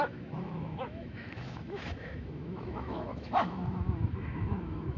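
Husky-Lab-Corgi mix puppies playing, giving a few short high yelps, the loudest just after the start and about three and a half seconds in.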